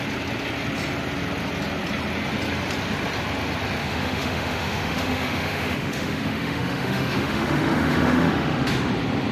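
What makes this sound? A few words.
tractor engine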